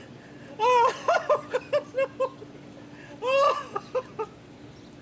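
A man laughing in high-pitched, quick bursts, a short cry, then a rapid run of ha-ha pulses, then another cry. The laughter comes as a bucket of cold blue slime is poured over his head.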